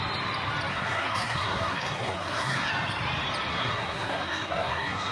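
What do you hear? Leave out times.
Indoor volleyball play in a large, echoing hall: the ball being hit and bouncing, and players calling out, over a steady babble of voices from the many courts around.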